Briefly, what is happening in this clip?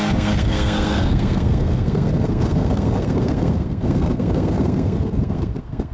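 Wind buffeting the microphone.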